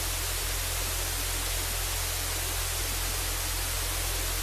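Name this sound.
static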